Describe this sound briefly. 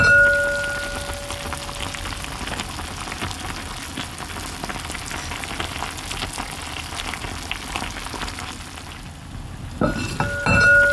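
Tagine of cauliflower and vegetables simmering with a steady crackling sizzle.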